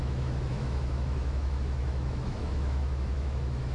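Pershing GTX 116 motor yacht under way: a steady low drone from its MAN V12 diesel engines, mixed with the rush of water from its water-jet wake.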